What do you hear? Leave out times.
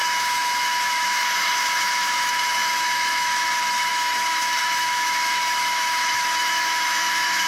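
An 18.5 kW Tesla-type disc sand pump (five discs, 20 mm gaps) running steadily under load with a high whine, while its discharge stream of sandy water gushes and splashes into a barrel.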